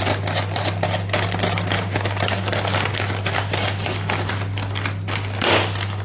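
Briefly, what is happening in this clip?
Scissors snipping along the edge of a plastic courier mailer, with the plastic crinkling and rustling as the bag is cut, opened and a paper envelope is pulled out.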